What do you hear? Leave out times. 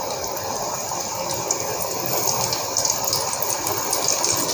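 Batter-coated chicken wings deep-frying in hot oil in a karahi.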